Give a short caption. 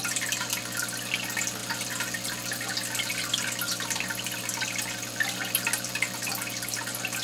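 Aquarium water bubbling and trickling, with many fine ticks of bubbles and drips over a steady low hum.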